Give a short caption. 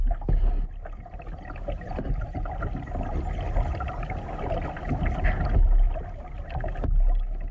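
Kayak paddle strokes in calm creek water.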